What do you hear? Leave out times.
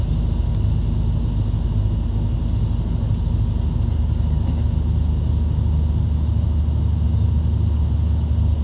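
Running noise of a JR Kyushu KiHa 72 series diesel railcar, heard inside the cabin: a steady low rumble of the engine and wheels on the track.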